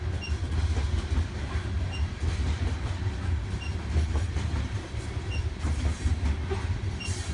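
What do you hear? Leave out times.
Coal hopper cars of a passing BNSF freight train rolling by.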